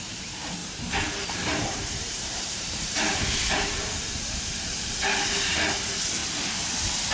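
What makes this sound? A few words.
locomotive air pump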